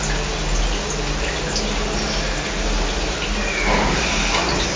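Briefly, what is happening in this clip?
Liquid gushing out of a 3-inch overfill prevention valve's drop tube into a tank under gravity filling: a steady rush and splash of the tank filling toward the valve's float shut-off level.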